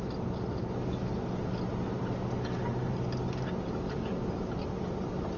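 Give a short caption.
Chewing and eating sounds, with scattered clicks and short rustles of a takeout container being handled, over a steady low hum of the car's running engine heard from inside the cabin.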